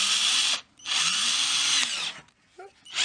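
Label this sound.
cordless drill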